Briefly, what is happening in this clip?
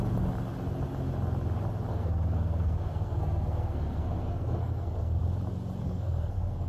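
Diesel engine of a Volvo 6x6 camper truck running as the truck drives on gravel, its pitch rising and falling with the throttle.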